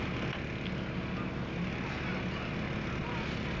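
Steady low background rumble, with one sharp click about half a second in.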